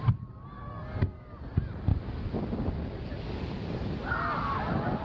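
Fireworks shells launching and bursting: a few sharp bangs, the loudest about a third of a second in and two more over the next second and a half, over a steady rushing background noise.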